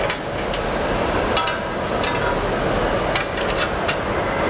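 Car-plant assembly line: a steady machinery din with scattered sharp metallic clicks and clanks, several in quick pairs, as metal body parts are set into a holding fixture by hand.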